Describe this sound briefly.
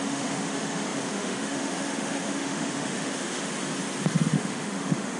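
Steady mechanical hum with an even hiss.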